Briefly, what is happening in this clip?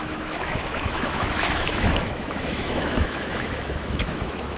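Small waves washing onto the beach at the water's edge, with wind on the microphone.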